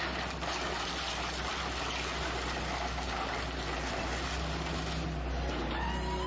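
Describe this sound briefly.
Excavator's diesel engine running steadily under a constant hiss and crunch as its bucket and hydraulic thumb tear into a wood-frame house.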